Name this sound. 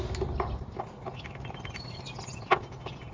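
cordless drill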